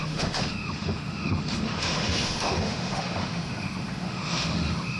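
A flock of birds calling over and over in short rising-and-falling calls, several a second, over the low steady hum of a boat's motor. A sharp knock sounds about half a second in.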